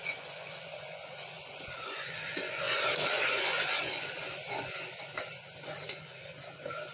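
Tomato purée sizzling in hot oil in a pressure cooker, swelling louder about halfway through. Then a metal spoon stirs it, clicking and scraping against the pot.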